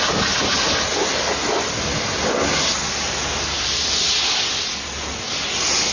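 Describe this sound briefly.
High-pressure washer jet spraying onto a car's body panels and wheel.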